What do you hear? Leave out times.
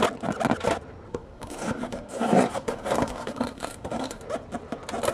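Spiral rasp tool being twisted and worked in and out of a puncture in a car tyre's tread, reaming the hole for a plug: irregular scraping of metal against rubber with sharp clicks.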